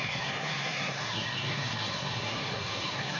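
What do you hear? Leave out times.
Electric heat gun running steadily, its fan and blower giving an even hum and rush of air as it heats wax paste into canvas. Short high chirps sound over it now and then.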